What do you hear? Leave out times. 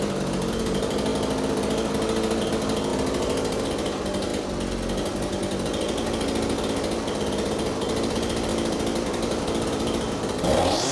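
Echo SRM-2620 string trimmer's small two-stroke engine running steadily at a low, slightly wavering idle.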